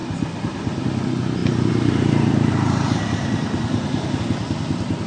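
Low engine hum of a passing motor vehicle, swelling to its loudest about two and a half seconds in and then fading.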